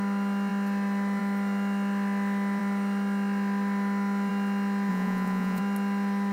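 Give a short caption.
Steady electrical hum.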